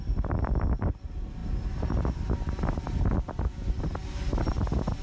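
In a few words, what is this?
wind noise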